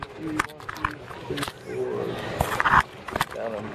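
Indistinct voices talking, with scattered clicks and knocks and a louder knock about three seconds in.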